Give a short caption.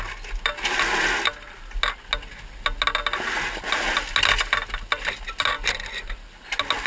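A 2012 Zero MX electric dirt bike crawling over rocks down a steep gully, heard from the rider's helmet: irregular clatter and knocks of the bike and its tyres on the rocks, with no engine note.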